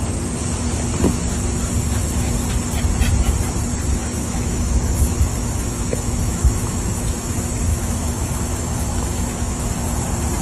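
Insects chirring steadily in a faint, high background drone, with a couple of soft taps.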